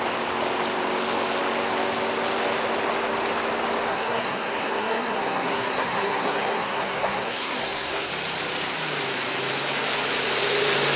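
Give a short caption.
Cars driving slowly through deep floodwater on a freeway: a steady rush of water and tyre wash under the hum of engines that slowly rise in pitch.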